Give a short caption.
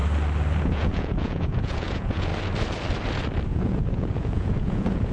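Heavy wind buffeting the microphone at speed during a fast downhill run on a winding road, over a low steady rumble of wheels on asphalt.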